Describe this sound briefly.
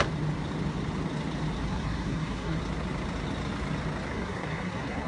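Street traffic: a steady rumble of vehicle engines.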